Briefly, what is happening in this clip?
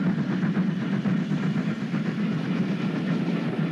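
A double-headed steam train, two steam locomotives hauling a passenger train, passing by while working hard on a steep climb. It makes a steady, dense running noise with no break.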